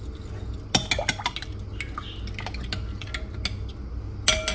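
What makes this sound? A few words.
spoon and bowl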